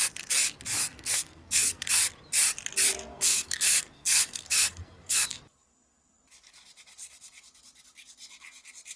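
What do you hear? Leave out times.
Waterproof abrasive paper rubbed by hand over a metal model car body shell, sanding through grey primer.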